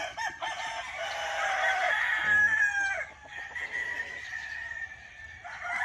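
Gamecock roosters crowing, several long calls overlapping; the crowing is loudest in the first half and fainter near the end.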